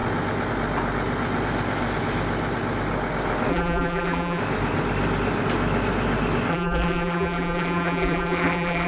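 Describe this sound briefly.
Excavator's diesel engine running steadily as the machine works its arm.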